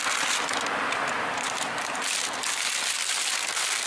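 Plastic bread packaging crinkling and rustling as it is handled, in irregular bursts over a steady hiss.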